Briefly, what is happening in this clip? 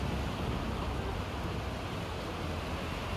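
Heavy rain falling steadily, a dense, even hiss with no let-up.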